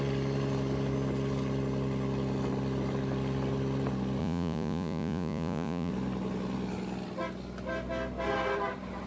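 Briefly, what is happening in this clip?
Cummins ISX diesel engine of an International ProStar truck running steadily.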